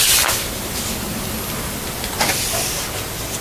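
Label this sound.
handling noise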